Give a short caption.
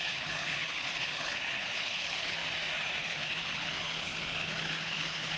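Airbus A320's twin turbofan engines running at taxi power: a steady high whine over a low hum.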